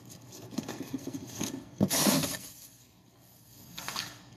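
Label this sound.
handling noise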